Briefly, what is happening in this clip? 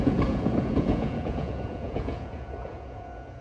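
Meitetsu electric train passing over a level crossing.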